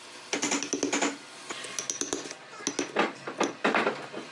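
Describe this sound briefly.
Steel chisel chopping and paring out a mortise in a solid wood block: rapid clusters of sharp knocks and scrapes.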